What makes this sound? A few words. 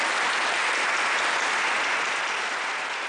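applause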